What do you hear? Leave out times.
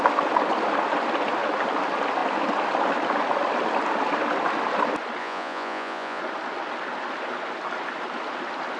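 Steady rushing outdoor ambience with no distinct events.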